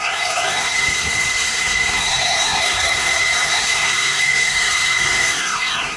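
Electric drive of a powered sliding door running as the door opens: a high whine that rises in pitch as it starts, holds steady, then falls away as the door comes to a stop.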